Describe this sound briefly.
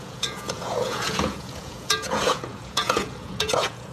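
Chicken pieces and sliced onions frying in a pot with a steady sizzle, broken by occasional sharp knocks of a utensil against the pot.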